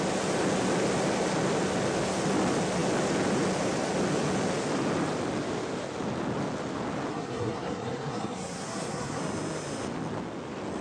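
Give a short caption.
Airflow rushing over the microphone of a camera carried on a model aircraft in flight. A loud, steady rush with faint steady tones underneath.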